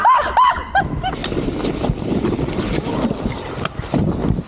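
A few short shouts, then a mini mountain bike and its rider sliding and crashing along a dirt trail into dry bracken: a rough, continuous scraping and rustling of tyres, body and plants on the ground.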